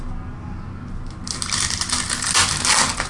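Foil wrapper of a hockey card pack being torn open and crinkled, starting about a second in, with a sharp snap near the middle.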